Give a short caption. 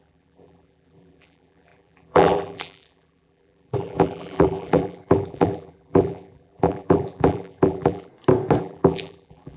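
A wooden spatula pressing and patting dry bread cubes soaked in an egg-and-milk mixture in a glass baking dish.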